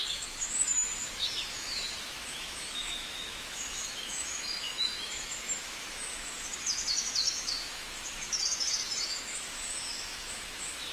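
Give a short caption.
Small birds chirping and twittering: many short, high calls and quick trills overlapping one another.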